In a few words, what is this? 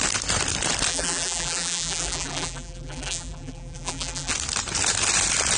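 plastic packet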